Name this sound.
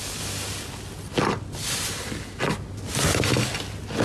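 slime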